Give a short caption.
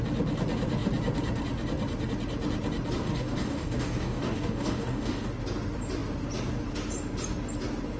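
A machine or motor running steadily with an engine-like hum.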